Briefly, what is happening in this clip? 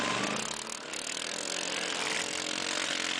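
Racing lawn mower engines running hard, their pitch rising and falling repeatedly as the mowers accelerate and pass.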